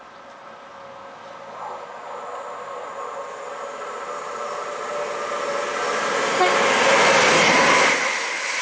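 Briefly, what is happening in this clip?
Great Western Railway Hitachi Intercity Express Train, on an unwired line and so running on its underfloor diesel engines, approaching and rushing through the station at speed.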